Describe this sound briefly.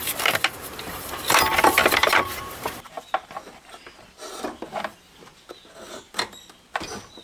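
Hand work on a scooter's metal parts and tools.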